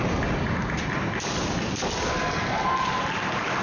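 Kendo bout: fencers stamping on a wooden floor and bamboo shinai striking, with a sharp crack about one and a half seconds in. A fencer gives a long, high kiai shout about two seconds in.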